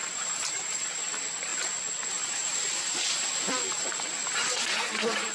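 A steady high-pitched insect drone, one unbroken note, with a few faint clicks. About five seconds in there is a brief, louder burst of sound.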